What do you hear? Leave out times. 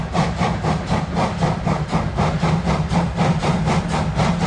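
Two German steam locomotives, 41 1144 and 95 1027, working hard with a heavy gravel train at slow speed.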